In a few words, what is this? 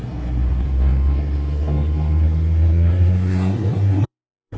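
vehicle engine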